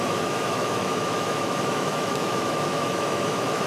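Chevrolet 4.8-litre V8 idling steadily at about 800 rpm, with a steady high whine over the running noise. The engine is running rich, its fuel trims pulled to about minus 30 percent.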